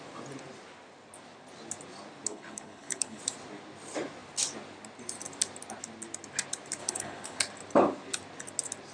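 Typing on a computer keyboard: quick, irregular key clicks, with a louder knock about eight seconds in.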